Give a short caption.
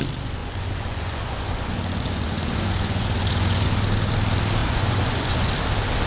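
City street traffic: engines running.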